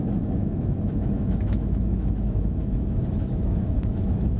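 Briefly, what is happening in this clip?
Steady, loud cabin noise of an Airbus A320-200 heard from a window seat over the wing during landing: a low rumble of engines, airflow and airframe.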